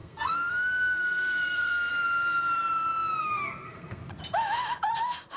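A long, high-pitched cry that rises at the start, holds steady for about three seconds, then falls away. About a second later a voice breaks into short, wavering moaning sounds.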